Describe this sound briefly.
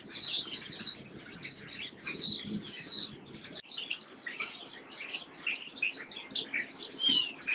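Many small songbirds chirping and twittering without a break, a dense chatter of short high notes, with a faint low rumble swelling now and then underneath.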